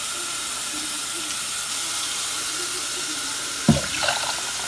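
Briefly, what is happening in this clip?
Kitchen tap running steadily, switched on and off abruptly.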